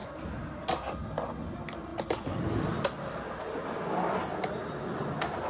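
Skateboard wheels rolling on a hard floor with a steady rumble, broken by several sharp clacks of the board hitting the ground.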